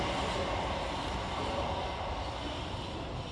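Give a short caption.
Southeastern Class 375 Electrostar electric multiple unit pulling out, its traction motors giving a whine that rises slowly in pitch as it accelerates.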